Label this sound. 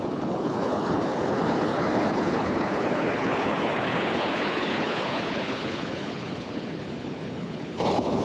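ocean waves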